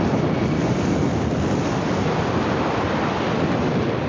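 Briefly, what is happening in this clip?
Wind buffeting the phone's microphone: a steady, fluttering low rumble with a few brief brighter rustles.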